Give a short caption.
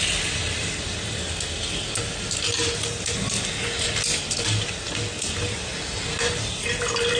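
Prawn crackers frying in hot oil in a stainless steel pot, a steady sizzle.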